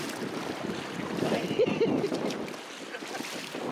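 Shallow seawater sloshing and lapping, with wind buffeting the microphone.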